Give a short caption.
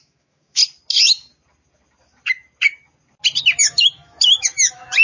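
Long-tailed shrike (pentet) singing: a fast, chattering run of short, sharp, high notes and squeaks.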